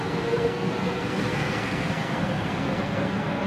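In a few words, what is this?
metro train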